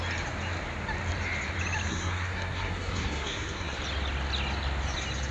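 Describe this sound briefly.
Birds calling faintly over a low, steady rumble.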